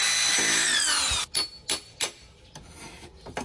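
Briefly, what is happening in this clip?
A heavy cleaver knocking on a bamboo chair frame in quick runs of sharp strikes.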